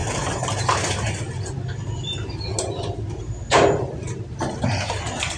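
Bamboo bird cage being handled: scattered light clicks and rattles of the bars and door, with a louder knock about three and a half seconds in.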